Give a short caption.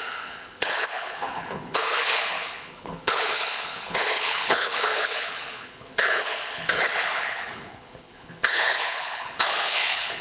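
Compressed-air blow gun blasting air into the threaded stud holes and oil passages of an air-cooled Porsche engine case, clearing out machining residue.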